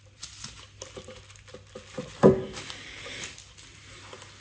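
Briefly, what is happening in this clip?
Handling noises as the plastic Alvey reel and its parts are moved about on bubble wrap: scattered small clicks and crinkling.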